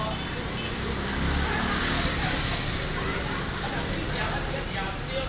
田中公有零售市場, Tianzhong Township - At the corner of the market
in the traditional market, Traffic sound
Changhua County, Taiwan, 6 April